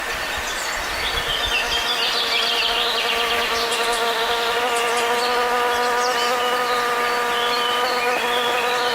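A flying insect buzzing at a steady pitch, growing louder and then stopping just before the end. A few faint bird chirps come in the background.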